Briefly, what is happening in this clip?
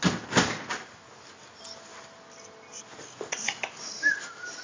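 Two sharp thumps close together.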